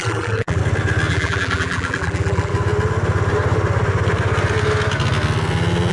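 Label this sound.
motor scooter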